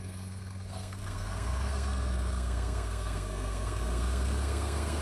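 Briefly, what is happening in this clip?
Tata 12-wheel truck's diesel engine running low.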